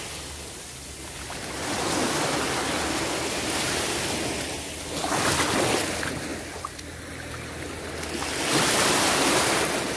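Small sea waves breaking and washing up a sandy beach, the surf swelling three times, around one and a half, five and a half and eight and a half seconds in, over a low rumble of wind on the microphone.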